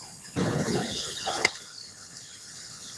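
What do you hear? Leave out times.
Hands handling raw fish on bamboo skewers over a ceramic bowl.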